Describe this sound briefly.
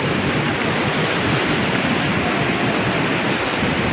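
Fast-flowing floodwater rushing across a road, a steady, even rush of water.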